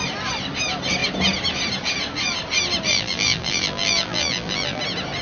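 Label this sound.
bird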